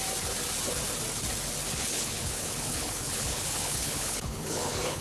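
Rice and lentils sizzling as they fry in ghee in a pot while being stirred, a steady rain-like hiss that drops away about four seconds in.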